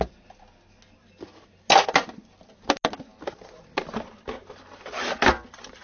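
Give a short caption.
Handling an Upper Deck The Cup metal card tin: scattered clicks and knocks of the tin lid being lifted off and set down, with some rustling.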